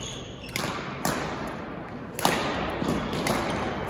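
Badminton rally: rackets striking the shuttlecock and players' feet on the court, about six sharp hits and thuds in four seconds, the loudest about halfway through.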